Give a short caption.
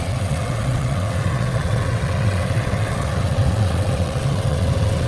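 Claas Lexion combine harvesters running while cutting wheat: a steady, loud engine and machinery drone.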